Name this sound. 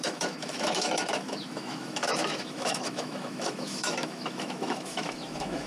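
metal parts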